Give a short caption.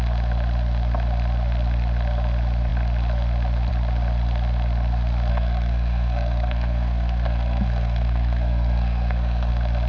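A steady, unbroken machine hum: a strong low drone under a buzzing mid-pitched band, with no change in pitch or level.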